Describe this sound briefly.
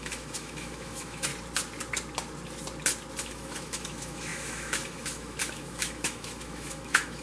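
A tarot deck being shuffled by hand, giving irregular soft clicks and flicks of cards against one another over a steady faint background.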